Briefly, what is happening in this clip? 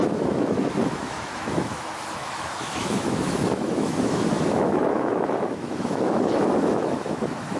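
2002 Volvo G730 VHP motor grader's diesel engine running as the machine drives.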